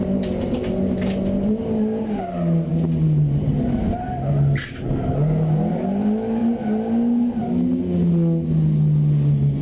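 Volvo 240 rallycross car's engine heard from inside the cabin under racing load, its revs rising and falling several times through shifts and lifts. A sharp knock comes about four and a half seconds in, with a brief dip in the engine sound.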